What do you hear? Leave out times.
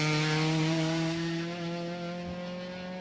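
Peugeot 206 rally car engine revving hard at full throttle as it approaches and passes. The pitch climbs, dips and climbs again.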